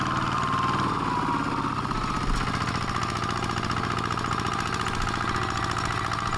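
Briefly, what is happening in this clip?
Kubota single-cylinder diesel engine of a two-wheel walking tractor running steadily under load as it pulls a trailer of rice sacks across the field.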